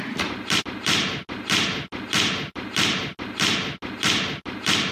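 Basketball dribbled on a hardwood gym floor: a steady run of sharp bounces, roughly every two-thirds of a second with lighter ones in between, echoing in the hall.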